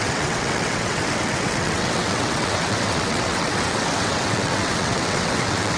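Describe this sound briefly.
Mountain waterfall pouring and splashing down a steep rock face: a steady, unbroken rush of falling water.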